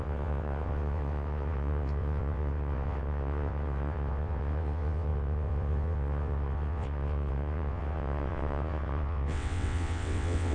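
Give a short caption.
Yacht's engines running with a steady low hum while the boat lies at the dock.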